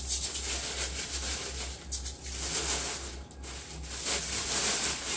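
Rustling and scraping of packaging being handled while a collectible is unboxed, an uneven noise that swells and fades, over a steady low hum.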